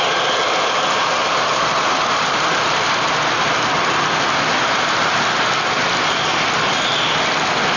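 O-gauge model freight cars rolling over three-rail track, a steady rushing hiss of wheels on metal rail with no change in level.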